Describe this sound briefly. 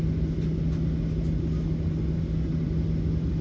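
Cabin noise of a Boeing 737-800 taxiing: its CFM56 engines at low taxi thrust give a steady hum over a low rumble.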